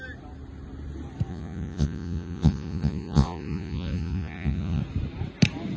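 A series of sharp thumps of American footballs being kicked, about six spread over a few seconds, the loudest two coming near the middle and near the end.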